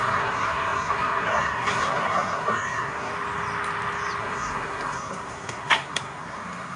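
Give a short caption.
Small birds chirping repeatedly in short falling notes over a steady background hiss.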